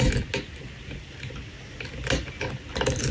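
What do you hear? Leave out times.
Lock pick and tension wrench working the pins of an ERA six-pin euro cylinder: faint, irregular small metal clicks and scrapes, a few louder than the rest.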